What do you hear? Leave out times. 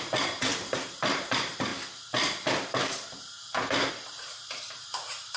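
A fork clinking and scraping in a mixing bowl while stirring zucchini fritter batter.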